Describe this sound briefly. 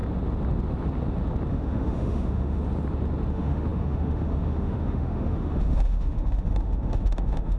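Car cabin noise while driving: steady engine and tyre rumble from the road.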